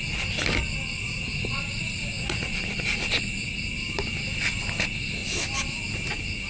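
Crickets chirring steadily in the background, with a few sharp clicks of a metal spoon knocking against the bowl as it scoops young coconut flesh.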